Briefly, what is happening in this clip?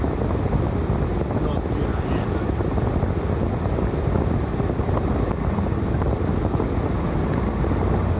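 Heavy truck's engine and road noise heard inside the cab: a steady low rumble as the truck pulls away and drives on, the engine's pitch shifting a few times along the way.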